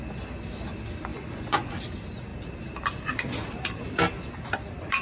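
Long metal ladle clinking against the rim of a large metal cooking pot and a ceramic bowl while curry broth is ladled out: a run of sharp, briefly ringing clinks at irregular intervals, the loudest a little past the middle.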